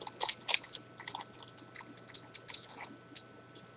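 Trading card pack wrapper being torn open and crinkled by hand: rapid, irregular crackling that stops about three seconds in.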